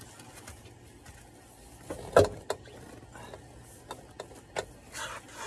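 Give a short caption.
Handling noise from removing a car's rear bench seat.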